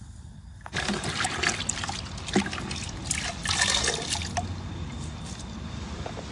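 Water sloshing and trickling in a bucket as a hand dunks and squeezes out a sponge, starting about half a second in.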